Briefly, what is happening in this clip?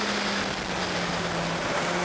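Motorcycle engine ridden hard through a run of bends, its pitch climbing and falling in sweeps as the throttle is opened out of corners and closed into them.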